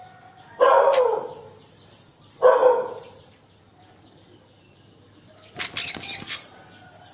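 Two loud, short animal calls about two seconds apart. Then, about five and a half seconds in, a second of rapid rustling and fluttering, like a small bird's wings flapping against the hand that holds it.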